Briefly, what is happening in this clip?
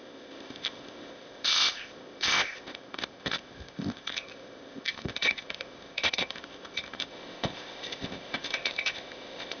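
Steel parts and hand tools being handled: many irregular sharp metallic clinks, taps and knocks, some louder than others, over a faint steady hum.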